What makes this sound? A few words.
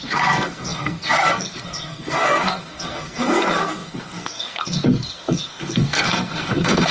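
hand plane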